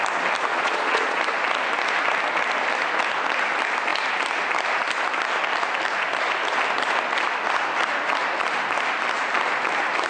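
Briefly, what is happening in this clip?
Audience applauding: a long, steady round of clapping from a crowd.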